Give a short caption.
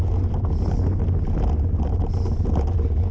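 Mountain bike ridden over a rough dirt single track, heard through a handlebar-mounted action camera: a loud, steady low rumble of trail vibration and wind on the microphone, with frequent short knocks and rattles as the bike goes over bumps.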